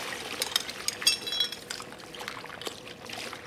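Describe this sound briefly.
Water spraying out of a leak and splashing onto the surrounding water.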